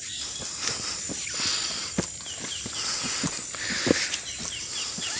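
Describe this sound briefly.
Footsteps crunching up a dirt trail, with a steady high insect drone behind them.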